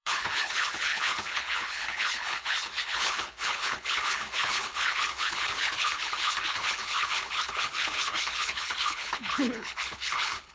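A cat digging in a litter tray of stick-shaped litter pellets, its paws raking the pellets in a rapid rasping scrape that starts about half a second in. A short sound sliding down in pitch cuts in about nine and a half seconds in.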